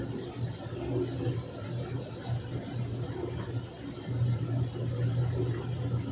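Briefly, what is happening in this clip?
Samsung washing machine running.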